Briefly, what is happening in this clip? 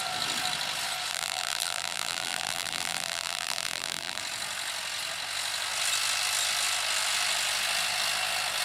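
TAFE 5900 DI tractor's diesel engine running steadily while it pulls a tine cultivator through the soil, with a high whine over the engine note.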